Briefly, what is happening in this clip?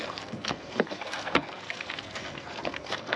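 Kayak on the move: water sloshing and splashing around the hull, with irregular sharp knocks of the paddle and gear against the boat.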